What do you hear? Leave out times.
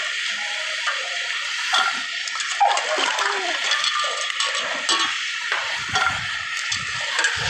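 Steady sizzling hiss of masala frying in desi ghee on a wood-fired clay stove.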